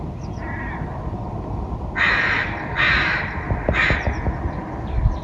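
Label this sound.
bird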